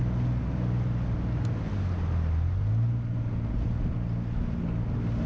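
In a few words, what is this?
outboard motor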